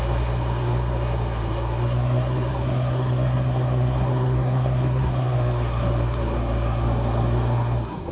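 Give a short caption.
JCB 3DX Xtra backhoe loader's four-cylinder diesel engine working hard as the front loader bucket pushes into a pile of soil, a steady heavy drone.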